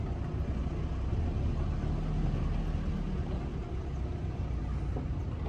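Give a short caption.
Low rumble of a resort buggy ride with a steady low hum, growing gradually fainter over the stretch.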